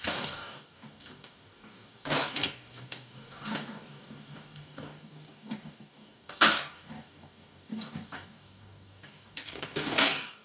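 Handling clatter: a circuit board and tools bumping against the open stereo's sheet-metal chassis, about half a dozen separate knocks, the loudest about six and a half seconds in and a longer scrape near the end.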